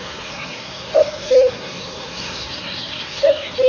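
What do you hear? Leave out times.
Common cuckoo calling its two-note "cuck-oo".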